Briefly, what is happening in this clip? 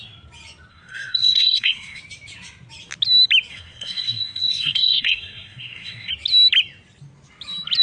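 A caged prenjak singing.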